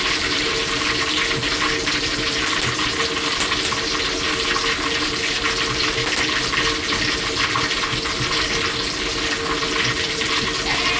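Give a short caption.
Tofu frying in hot oil in a wok: a steady sizzle, with a few clicks of a metal spatula against the pan.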